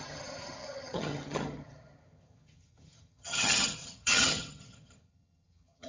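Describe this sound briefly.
Ridgid K-50 sectional drain machine's motor winding down with a falling pitch after being switched off, leaving a low steady hum.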